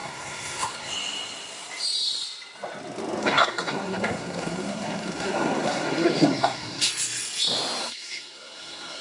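Metal lathe turning a metal disc: cutting noise with scattered clicks and short high whines, louder in the middle.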